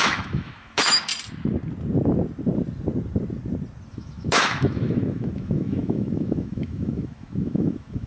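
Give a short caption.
STI pistol firing about seven shots at a steel plate rack, irregularly spaced singles and quick pairs, each with a brief metallic ring from the hit steel plate. A low rushing noise fills the gaps between shots.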